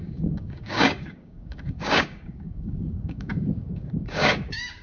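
A 12-inch Dexter knife blade drawn through a handheld pull-through knife sharpener to sharpen it: three short scraping strokes, the last after a longer pause.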